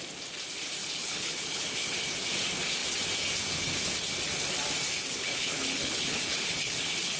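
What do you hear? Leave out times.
Heavy thunderstorm downpour.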